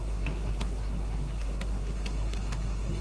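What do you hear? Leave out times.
Room tone through a lecture microphone: a steady low electrical hum with faint, irregular small clicks scattered through it.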